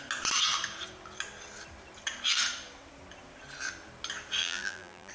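A metal spoon clinking and scraping against a stainless steel measuring cup while scooping out sticky molasses, with a sharp clink about half a second in and scattered light taps and scrapes after.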